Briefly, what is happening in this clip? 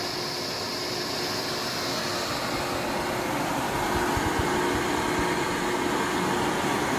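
Industrial vacuum cleaner's motor running steadily with a loud rushing hiss.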